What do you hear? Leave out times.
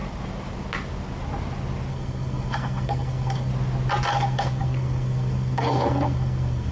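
Nylon zip tie being pulled tight around the heatbed's wire bundle: a few short rasping pulls of the strap through its ratchet, with small handling clicks.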